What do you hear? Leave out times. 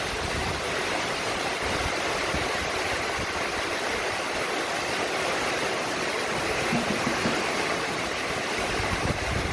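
Heavy rain falling in a steady hiss, driven by strong wind.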